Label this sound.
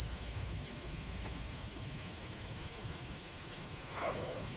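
insects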